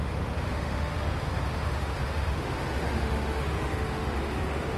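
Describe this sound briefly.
A steady, loud low rumble from a burning semi truck and van being hosed down.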